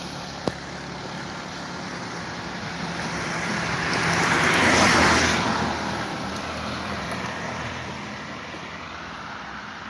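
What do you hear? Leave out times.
Two motor vehicles passing close by, one after the other.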